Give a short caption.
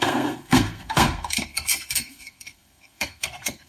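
Knocks and clinks as the opened Compaq SLT laptop chassis and its removed metal parts are handled and set down on a cutting mat.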